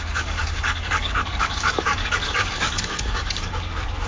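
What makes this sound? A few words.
dog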